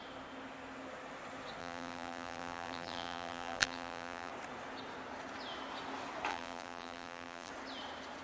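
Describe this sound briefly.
Outdoor ambience.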